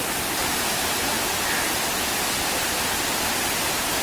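A steady, even rushing hiss that holds one level throughout, with no breaks or separate events.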